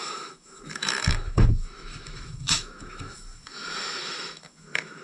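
Handling noise from a Brown Bess flintlock musket turned over in the hands: a dull knock about a second in, then a sharp metallic click of the lock near the middle and a smaller click near the end, with hands rubbing on the wood and steel in between.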